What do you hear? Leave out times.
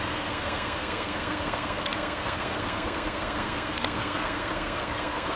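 Small woodland waterfall splashing into a rocky pool: a steady rush of falling water.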